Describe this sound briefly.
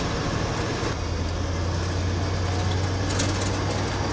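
1977 Ford F-250 pickup's engine running while the truck drives, heard from inside the cab with road noise.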